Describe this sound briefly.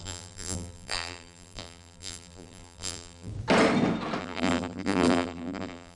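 Steel tool handling: a heavy metal assembly press is knocked and clanked free of a bench vise, several sharp metallic clinks with a brief ring.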